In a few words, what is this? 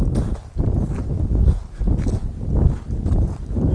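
footsteps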